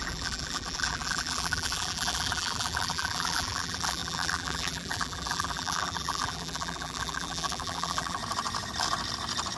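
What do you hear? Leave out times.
Miniature live-steam traction engine running, a fast even chatter of small exhaust beats over a steady steam hiss.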